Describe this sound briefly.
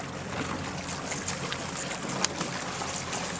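Outboard motor running at trolling speed, a steady low hum, over wind and water hiss. A few short sharp splashes come through it as a hooked fish thrashes at the surface close behind the boat.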